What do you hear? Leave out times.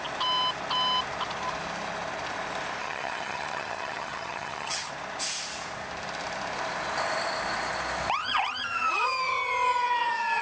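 Fire ladder truck running as it pulls out.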